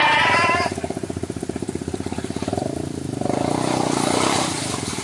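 ATV (quad bike) engine running with a fast, even putter, rising a little in pitch and loudness about three and a half to four and a half seconds in as it is revved, while the machine sits bogged in mud.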